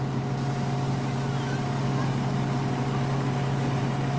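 Fire engine's motor running steadily, an even low hum with a constant pitch.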